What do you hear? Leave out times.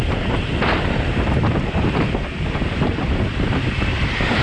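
A 2021 Honda PCX 125 scooter's single-cylinder engine running while under way, with heavy wind noise on the microphone.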